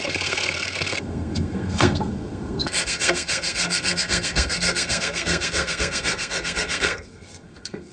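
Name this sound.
file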